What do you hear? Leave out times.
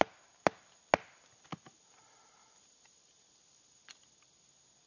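Wooden baton striking the spine of a carbon-steel bushcraft knife to split kindling.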